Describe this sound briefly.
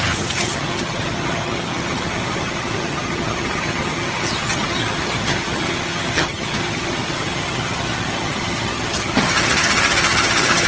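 Automatic LoopSEW65 FIBC loop attaching sewing machine stitching through heavy woven bag fabric and lifting-loop webbing: a loud, steady, fast machine noise.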